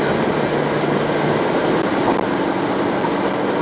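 Steady road and engine noise inside a car cruising at motorway speed, an even rushing sound with a low hum under it.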